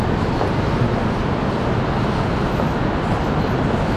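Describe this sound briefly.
Steady city street noise: car traffic on a busy road, with a continuous low rumble and no sharp events.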